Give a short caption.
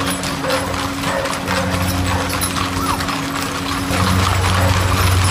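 Mule hooves clip-clopping on a paved road as a mule train of wagons passes, with the rattle of rolling wagon wheels.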